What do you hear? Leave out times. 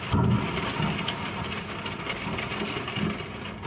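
Heavy rain falling steadily.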